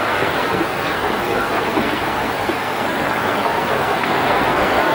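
Steady outdoor noise of wind and sea waves washing on the shore, with no distinct events.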